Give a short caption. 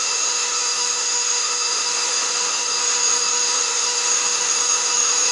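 Cordless electric air duster's motor spinning up to a steady high whine over a rush of air.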